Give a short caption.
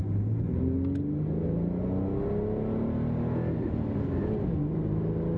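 1996 Mustang's 3.8-litre V6 through a new true dual 2.5-inch exhaust with Flowmaster 50 Series mufflers, heard from inside the cabin while driving.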